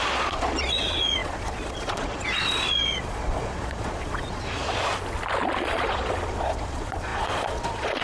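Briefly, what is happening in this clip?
Brown bear feeding on fish.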